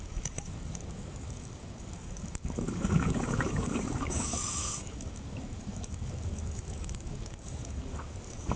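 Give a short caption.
Scuba diver breathing underwater through a regulator.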